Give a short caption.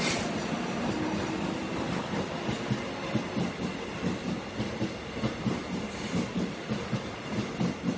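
Seoul Metro Line 1 electric train with a Mitsubishi GTO VVVF inverter pulling away.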